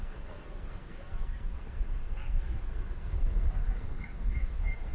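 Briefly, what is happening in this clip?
Outdoor ambience at a cricket ground: a heavy, uneven low rumble of wind on the microphone under faint distant voices.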